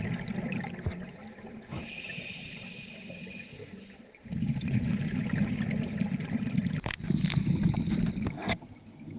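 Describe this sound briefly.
Scuba diver breathing through a regulator underwater, heard through a camera's dive housing. Each short inhalation hisses through the regulator, and each longer exhalation follows as a gurgling rush of bubbles, in a slow, even rhythm of about four breaths.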